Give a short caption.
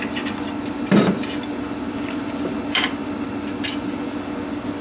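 Irregular metallic clicks and clinks from handling a hard drive, screws and a metal drive caddy during mounting, with a steady low hum underneath.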